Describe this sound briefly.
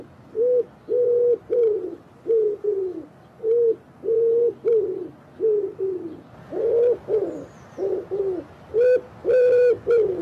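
Pigeon cooing.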